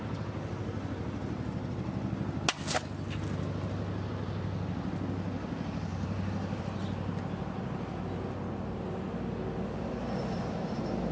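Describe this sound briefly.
A hand-forged knife blade made from a tractor disc chops through water-filled plastic bottles hanging on strings.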